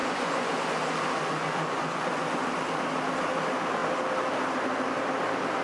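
Diesel railcar's engine running steadily: a constant hum with a few steady tones over an even rush of noise.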